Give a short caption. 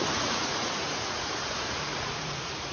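Small surf washing onto a sandy beach.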